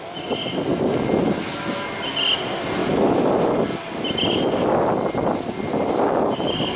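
Heavy truck noise rising and falling as a semi-trailer tractor-trailer reverses, with a short high beep from its reversing alarm about every two seconds.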